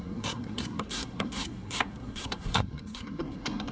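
Hand socket ratchet clicking in quick, uneven strokes, about four clicks a second, as it runs down the bolt holding a coolant expansion tank, with a steady low hum underneath.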